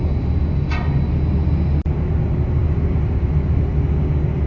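Steady low rumble of a ship's machinery heard on the open deck at anchor, with a short high chirp about a second in and a momentary cut-out of the sound just after two seconds.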